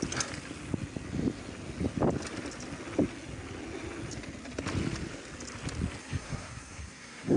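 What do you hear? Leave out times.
Downhill mountain bike ridden fast down a dirt trail: wind rushing over the action camera's microphone, tyres rumbling over dirt and gravel, and the bike rattling and knocking over bumps.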